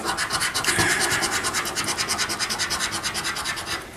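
A coin scraping the scratch-off coating from a paper 20X Cash scratchcard in fast back-and-forth strokes, about ten a second, fading near the end.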